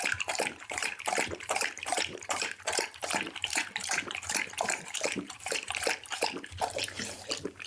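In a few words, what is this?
dog lapping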